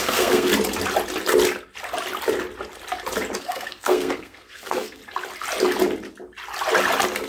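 White T-shirts being worked by hand in a plastic bucket of soapy water: sloshing and splashing in repeated surges about once a second as the cloth is swished and pushed under.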